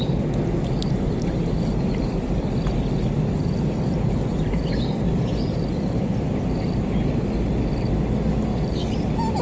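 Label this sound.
ambient noise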